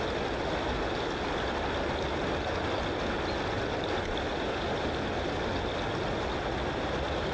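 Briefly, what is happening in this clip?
Steady rushing background noise with a low rumble.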